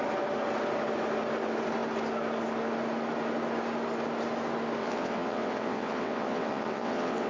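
Volvo B7TL double-decker bus heard from the upper deck, with a steady hoover-like whine from its cooling fan held on one pitch over the engine drone and cabin noise. There are a few light rattles from the bodywork.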